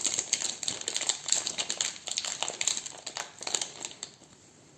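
Small clear plastic bag crinkling as it is handled in the hands, with many quick crackles; it stops about three and a half seconds in.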